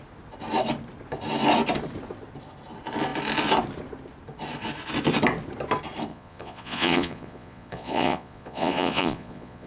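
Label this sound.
drawknife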